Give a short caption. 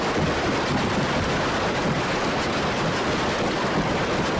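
Heavy hailstorm: hailstones pelting down onto water and pavement in a very loud, steady din of countless small impacts.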